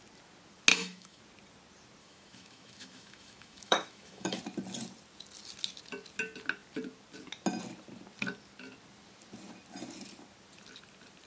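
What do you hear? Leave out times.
Scattered clinks, knocks and short clatters of food and a utensil against a stainless steel pot as fish pieces, sliced onion and green onion are layered in, with quiet gaps between them.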